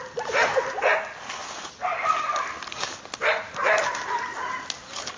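Tar-coated puppy whining and yelping in distress as lumps of tar are pulled off its fur by hand, a string of high cries each up to about a second long, with a few sharp clicks near the end.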